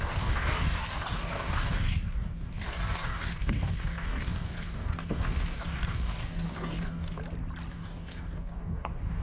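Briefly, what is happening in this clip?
Wind buffeting the microphone in a steady low rumble, with water lapping and splashing against a kayak hull in short washes of hiss and a few small knocks.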